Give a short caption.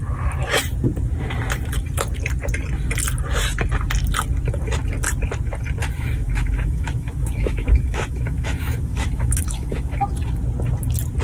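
Close-up chewing and biting of a steak burrito: wet mouth clicks with occasional crunches, over a steady low hum.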